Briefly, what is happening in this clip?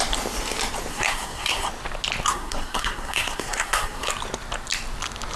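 Close-miked chewing and biting of a dacquoise topped with an Oreo cookie: a steady run of small, irregular crunches and crackles from the crisp meringue and cookie, with wet mouth sounds.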